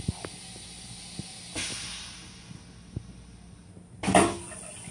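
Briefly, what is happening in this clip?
Flush cycle of a Metro-North M7 railcar's stainless-steel toilet.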